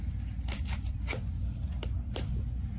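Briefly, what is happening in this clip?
Handling noise from a plastic emergency hand-crank radio: irregular sharp clicks and taps as its fold-out crank handle and antenna are moved, over a steady low hum.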